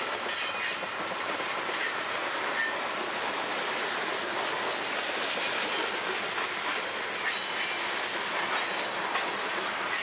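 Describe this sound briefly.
Freight cars (tank cars and covered hoppers) rolling past.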